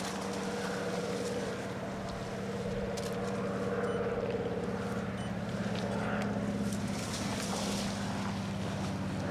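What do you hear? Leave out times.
A steady drone from a distant engine, holding an even pitch, with small clicks and rustles on top.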